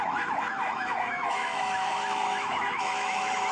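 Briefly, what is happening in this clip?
Several fire-truck sirens sounding at once.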